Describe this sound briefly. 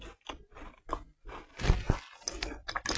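A person chewing a mouthful of homemade rich biscuit: irregular crunching and mouth sounds.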